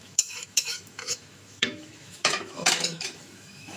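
A pan and spoon knocking and scraping as cooked raw-mango pulp is emptied into a blender jar. It is a string of sharp clicks and scrapes, several in the first two seconds, then a longer, louder scrape about two and a half seconds in.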